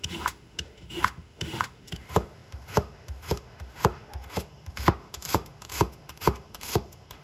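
Chef's knife chopping carrots and celery on a wooden cutting board: steady, sharp knocks of the blade on the board, about two a second, growing lighter near the end.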